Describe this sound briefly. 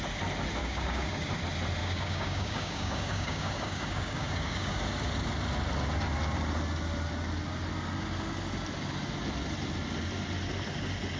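Heavy Iveco tipper truck's diesel engine pulling hard from a standstill up a steep quarry ramp under about 45 tonnes of load.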